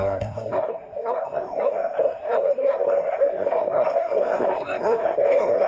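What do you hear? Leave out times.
Sled dogs barking and yelping together in a dense, continuous chorus: a team excited and eager to run.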